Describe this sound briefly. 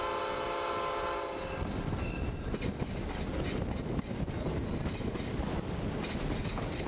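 Diesel locomotive horn.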